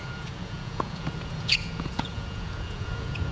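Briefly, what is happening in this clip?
Tennis rally on a hard court: a tennis ball being struck by rackets and bouncing, heard as short sharp pops.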